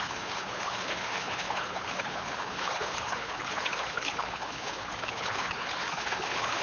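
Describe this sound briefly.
Water rushing and hissing as a ship's bow wave breaks along the hull.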